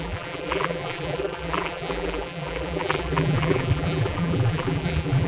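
A cat purring steadily, growing louder about three seconds in.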